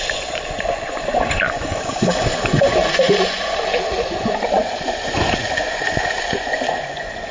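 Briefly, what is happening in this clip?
Muffled gurgling and bubbling of water picked up by a camera held under the sea.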